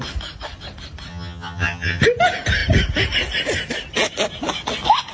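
People laughing off-camera in quick, choppy bursts of snickering, louder from about halfway through.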